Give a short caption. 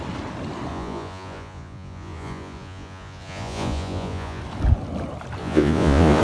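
Small, gentle waves lapping and washing up a sandy shoreline.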